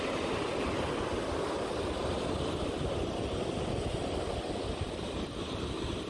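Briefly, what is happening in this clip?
Wind blowing on the microphone over the steady rush of breaking ocean surf.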